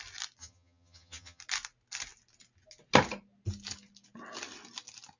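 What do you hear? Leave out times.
Cellophane wrapper of a 1989 Fleer baseball cello pack crinkling and tearing in irregular bursts as it is handled and opened, with a few soft knocks.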